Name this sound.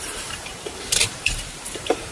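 whittling knife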